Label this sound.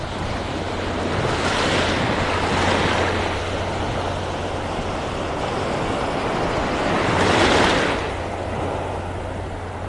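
ocean waves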